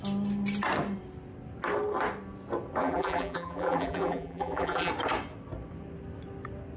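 Thin black metal wire pieces of a cookbook holder clinking and knocking against each other and tapping on the countertop as they are fitted together. Irregular sharp clicks, some with a brief metallic ring, come thickest in the middle.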